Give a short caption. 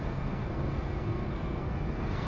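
Motorcycle ride heard from a camera mounted on the bike: a steady engine hum under loud wind and road noise.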